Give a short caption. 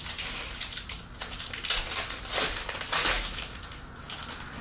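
Upper Deck SP Game Used hockey card pack being torn open and its cards handled.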